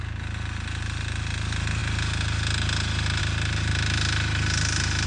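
Small air-cooled single-cylinder diesel engine of about 6 hp running steadily with a rapid, even clatter, getting slightly louder.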